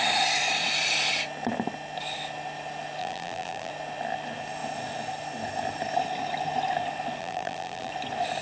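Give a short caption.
Underwater sound of a scuba dive: a steady hum, with a few bursts of bubbling hiss from a diver's regulator exhaling. A few sharp clicks.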